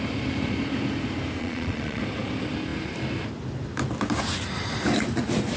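Battery-powered light-up party projector running in its try-me demo with a steady whirring hum that cuts off about three and a half seconds in. A few clicks and rustles of the box being handled follow.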